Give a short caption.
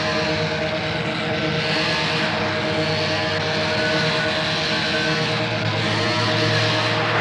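Chainsaw-like revving sample running steadily in a dark psytrance track, over a held droning pitch.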